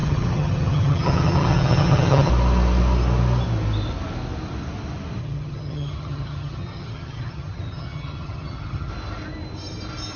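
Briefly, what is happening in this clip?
Oxy-fuel gas welding torch hissing steadily on a scooter's exhaust silencer.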